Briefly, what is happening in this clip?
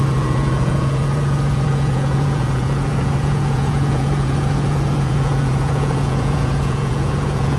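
Small helicopter's engine and rotors running steadily with a constant low hum, heard from inside the cabin.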